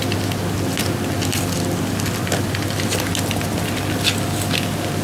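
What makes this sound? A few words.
beetle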